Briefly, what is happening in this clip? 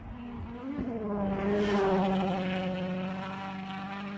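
Rally car engine at high revs passing on a gravel stage.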